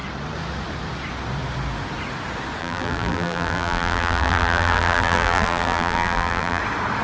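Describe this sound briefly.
Night city street traffic: a steady hum of passing cars.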